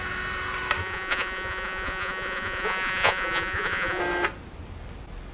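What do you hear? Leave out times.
Instax Mini Link photo printer's motor running with a steady whine and a few clicks as it feeds the print out of the slot.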